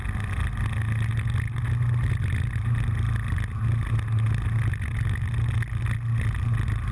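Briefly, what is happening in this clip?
Yamaha FJR1300 inline-four motorcycle engine running at road speed, its note rising and falling a little through the curves. Over it, a constant clicking from the GoPro camera rattling on its fairing mount, which is not secure enough.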